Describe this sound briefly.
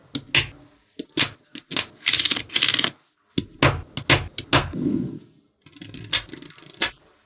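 Small magnetic balls clicking and snapping together in quick runs of sharp clicks. Several stretches of rattling and scraping come between them, as strings of balls slide across a surface.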